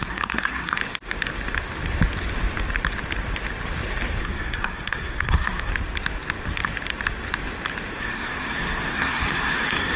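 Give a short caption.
Whitewater rapids rushing steadily past a canoe, with frequent sharp ticks and splashes of water close to the microphone.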